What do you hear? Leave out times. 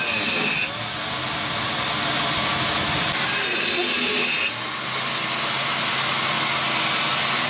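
Steady, loud machine noise, a hiss over a low hum, that changes abruptly a few times.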